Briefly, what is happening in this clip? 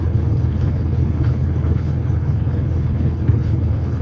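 Boeing 787-9's GE GEnx-1B turbofan engines heard inside the cabin in flight, a steady low rumble that holds constant.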